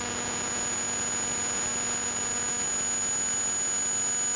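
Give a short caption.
SOMA Ether anti-radio receiver turning the electromagnetic field of a car's dashboard display into sound: a steady electrical hum and buzz with a thin high whine over hiss.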